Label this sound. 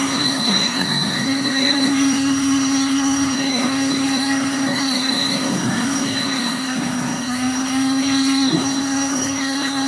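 model aircraft engine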